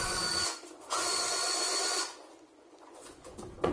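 Cordless drill driving a scissor jack's screw to raise the car, running at a steady whine in two stretches of about a second each with a short pause between. It falls quieter after about two seconds, with a few metallic clinks near the end.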